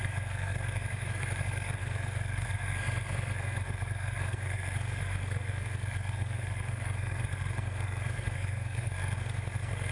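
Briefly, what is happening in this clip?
Motorcycle cruising at a steady speed: a constant low engine drone mixed with wind and road noise, with no change in engine pitch.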